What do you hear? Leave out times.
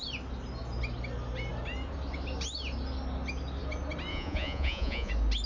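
Caged canary and European goldfinch chirping and twittering: many quick, short calls and sliding notes, over a steady low rumble.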